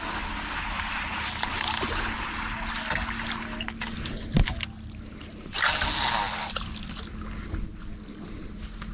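Casting with a baitcasting reel. A sharp click a little before the middle is the loudest sound, then about a second of the spool whirring as line runs out, over a steady low hum and hiss.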